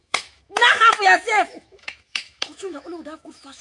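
A woman's excited vocal outburst, set off by a few sharp hand slaps: one just after the start, another about midway and one near the end.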